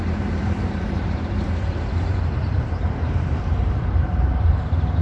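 Steady low rumble with a light hiss over it: outdoor background noise on the microphone, with no distinct events.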